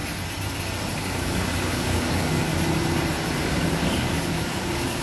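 A motor running steadily, a low drone with a wavering hum, under an even hiss.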